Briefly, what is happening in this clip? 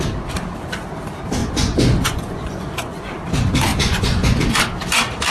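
Steel trowel scraping and patting cement mortar onto the back of a ceramic wall tile: quiet irregular scrapes and light clicks.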